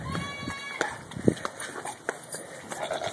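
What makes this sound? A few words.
goat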